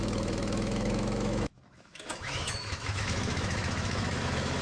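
Mini bike's small engine running steadily at speed, then cut off abruptly; after a brief quieter moment, a Coleman mini bike's small engine comes in running with a lower, lumpy pulsing beat that builds up in loudness.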